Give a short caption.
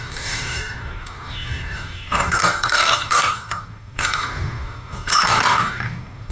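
Small steel bolts and washers clinking against each other and the floor as they are picked through by hand: several separate metallic clinks, each with a short ring.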